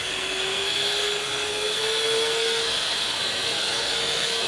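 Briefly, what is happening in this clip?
Anex electric hand mixer running with its two beaters whipping cream in a glass bowl: a steady motor whine over a hiss.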